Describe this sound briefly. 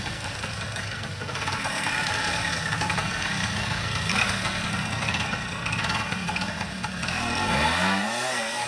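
Classic trials motorcycle engine working at low revs as it climbs a steep wooded section.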